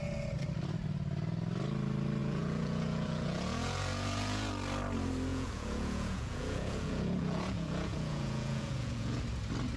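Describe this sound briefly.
ATV engine running steadily under way.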